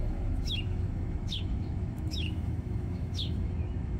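A bird singing a series of repeated steeply down-slurred chirps, a little under one a second, over a low steady background rumble.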